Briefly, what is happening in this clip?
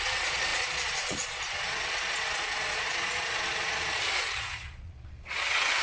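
Hanbo 920 W three-function rotary hammer drill running with a 10 mm masonry bit in a hole in a concrete slab. It gives a few short bursts.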